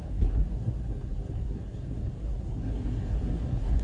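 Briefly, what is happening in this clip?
Car driving on an unpaved dirt road, heard from inside the cabin: a steady low rumble of engine and tyres, with a few brief knocks.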